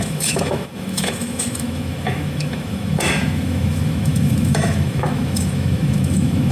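A knife cutting a cucumber held in the hand, with a few scattered light clicks of the blade and of cut pieces dropping onto a stainless-steel plate; one sharper click about three seconds in. A low steady hum lies underneath.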